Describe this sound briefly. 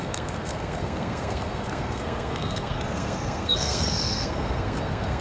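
Kami origami paper being creased and folded by hand: faint scattered crinkles and clicks over a steady low outdoor rush.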